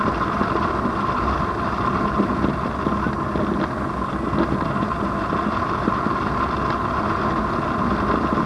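Steady rush of airflow buffeting the microphone of a camera mounted on a hang glider in flight, an even rumbling noise with a faint steady hum in it.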